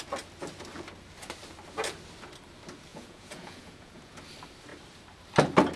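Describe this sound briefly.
Irregular clicks and knocks from an etching press being handled at its top bar and felt-covered bed.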